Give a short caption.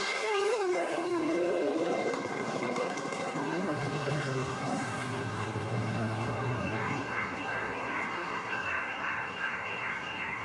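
Passenger train horns blowing for a grade crossing.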